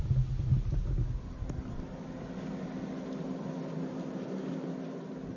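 Wind rumbling on the microphone, then a steady engine hum at an unchanging pitch for about four seconds.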